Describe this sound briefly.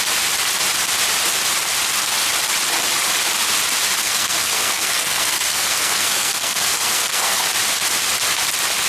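Steady rain falling, a dense even hiss of drops with a few sharper single drop taps.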